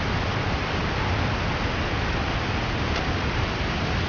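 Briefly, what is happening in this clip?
A steady, even rushing noise with no tones or rhythm in it, keeping the same level throughout.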